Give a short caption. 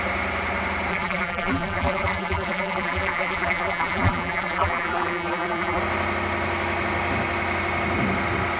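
Mobile crane's engine running steadily, with a steady high whine over it.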